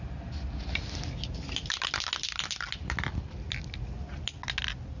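A sheet of newspaper advertising flyer rustling and crackling as it is handled and laid flat on pavement, with a string of sharp clicks and crinkles from about two seconds in.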